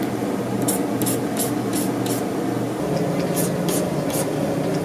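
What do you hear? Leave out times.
Stylus nib tapping and stroking on the screen of a pen-display drawing tablet in short, irregular strokes, over a steady low hum.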